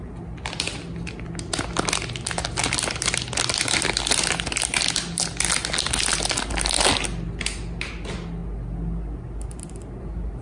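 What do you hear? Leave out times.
Protex soap bar being unwrapped by hand.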